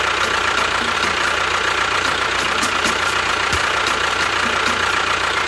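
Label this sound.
small motor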